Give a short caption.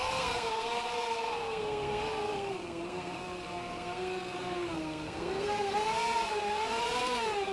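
Tricopter's three electric motors and propellers whining, the pitch rising and falling as the throttle changes, heard from the onboard camera.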